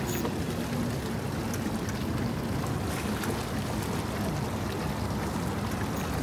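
Steady boat noise: an outboard motor running low under the slosh and splash of choppy water around the hull.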